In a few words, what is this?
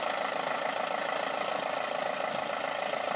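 car engine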